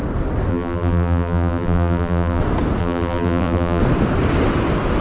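Strong wind buffeting the microphone: a steady, rough rumble, with a brighter hiss coming in near the end.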